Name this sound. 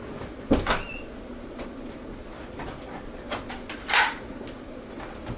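knock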